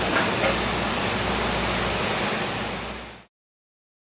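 Steady background hiss over a low hum, like a running air conditioner or generator, fading out quickly about three and a half seconds in and cutting to silence.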